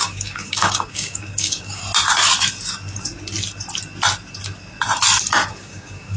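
A spoon scraping and clinking against a plate while stirring a moist filling: a few short scrapes with a couple of sharp clinks between them.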